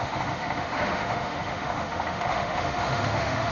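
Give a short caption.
MTZ-82 tractor's four-cylinder diesel engine running steadily as the front loader backs away with its bucket raised.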